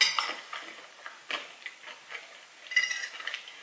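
A metal fork clinks against a plate twice, just after the start and again about three seconds in, each clink ringing briefly. Soft mouth sounds of chewing come between the clinks.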